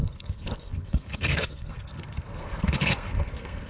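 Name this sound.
cordless drill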